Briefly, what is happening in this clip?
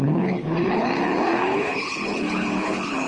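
Chrysler 300 sedan doing donuts.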